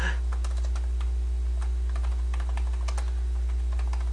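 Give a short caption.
Typing on a computer keyboard: irregular runs of soft keystrokes while a Facebook post is being written, over a steady low electrical hum.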